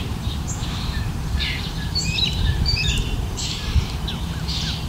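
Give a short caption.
Several small birds chirping in short, overlapping high notes, with a few longer whistled calls, over a steady low background rumble.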